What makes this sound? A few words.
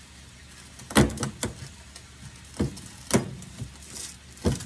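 utensil on pan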